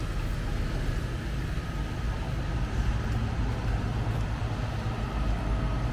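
Rainy street ambience: a steady low rumble with a fainter hiss above it, and no single event standing out.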